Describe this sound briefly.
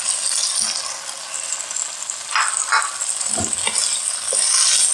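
Chicken, green capsicum and onion sizzling in a non-stick wok while a wooden spatula stirs them.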